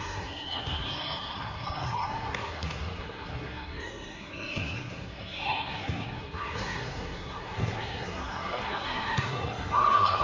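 Volleyball rally in a gymnasium: sharp slaps of the ball off players' arms and hands, echoing in the hall, with girls' voices calling out. The loudest call comes near the end.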